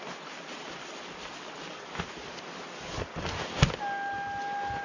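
A few knocks and clicks of handling, the sharpest about four seconds in, then a small electric pump starts up with a steady high whine, inflating a packraft.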